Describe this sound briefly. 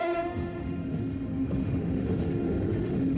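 Freight train of tank wagons running past with a steady rumble of wheels on rail.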